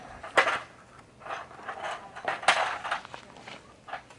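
Hand bow saw cutting a branch in short, uneven strokes, after a sharp knock about half a second in.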